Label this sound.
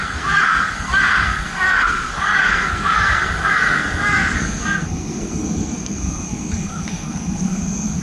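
crow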